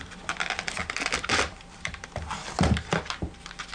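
Cardboard phone-box packaging being handled: the inner tray and sleeve are worked out of the box, giving a run of rustles, scrapes and light taps, with one sharper knock about two and a half seconds in.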